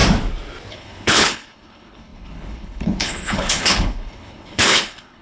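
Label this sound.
air rifle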